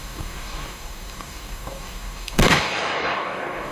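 A single shot from a Smith & Wesson Model 637 snub-nose .38 Special revolver firing a Buffalo Bore +P 110-grain lead-free copper hollow point, about two and a half seconds in. It is a sharp crack with an echo that fades over about a second.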